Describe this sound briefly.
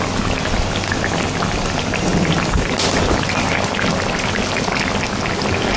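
Pork and banana-stem stew simmering in a wok, heard faintly as bubbling with small pops and ticks.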